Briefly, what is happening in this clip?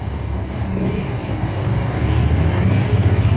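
Caterpillar C13 ACERT diesel engine of a 2009 NABI 40-SFW transit bus, heard from the rear seat near the engine. It runs steadily at low speed.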